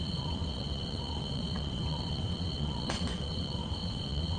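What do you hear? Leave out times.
Crickets chirping steadily at night in two high, unbroken trills, over a low rumble.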